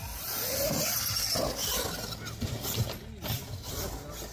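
Radio-controlled monster truck running on a dirt freestyle course: its motor revs rise and fall, with tyres scrabbling on dirt and a few sharp knocks as it bounces and lands.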